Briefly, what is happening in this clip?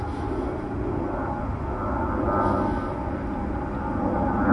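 Airbus A319 twin-engine jet airliner passing overhead while climbing at about 4,500 ft.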